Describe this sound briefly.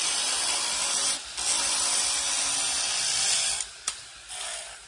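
Manual wood lathe turning a wooden mallet handle, a hand-held chisel cutting the spinning wood.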